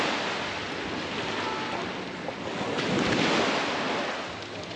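Sea waves washing onto a sandy beach. The surf swells twice, once at the start and again about three seconds in.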